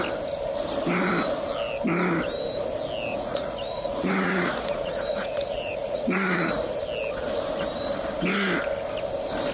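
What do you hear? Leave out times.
Roe deer buck barking.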